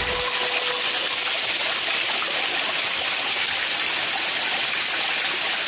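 A thin waterfall running down a wet rock face and splashing at its base, making a steady hiss of falling water.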